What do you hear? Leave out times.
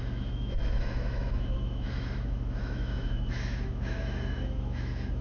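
A person breathing close by in noisy puffs, over a steady low hum.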